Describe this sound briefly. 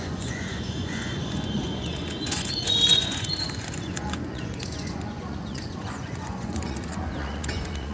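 Outdoor ambience: a steady low rumble like wind on the microphone.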